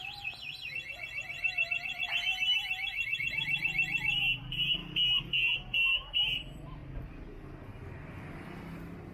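Vehicle anti-theft alarm going off and cycling through its tones: a rising-and-falling wail, then a fast warble about half a second in, then a string of short beeps, stopping about six and a half seconds in. Street noise continues underneath.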